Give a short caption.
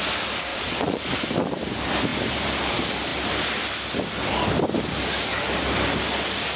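Wind buffeting the microphone aboard a fast-moving boat, over a steady rush of water and spray from the boats' wakes.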